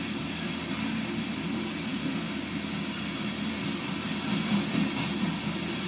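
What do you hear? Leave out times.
Coal train's hopper cars rolling past, a steady rumble of wheels on rail, played back through a laptop's speakers.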